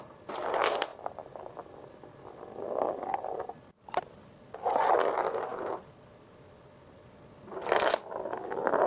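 Small wooden figures being knocked about by a cat, clattering and scraping on a wooden floor in several separate bursts. The sharpest knocks come about seven and a half seconds in, followed by a run of sliding and rattling.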